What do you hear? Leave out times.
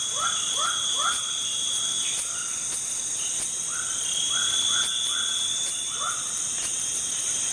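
Loud night chorus of insects.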